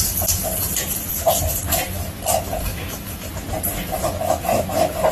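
Degu chewing fresh basil leaves: faint, quick crunching clicks of its teeth through the leaf.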